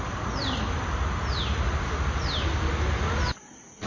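A bird calling over and over, a short falling whistled note about once a second, over a steady low background hiss and rumble. The sound drops out briefly near the end.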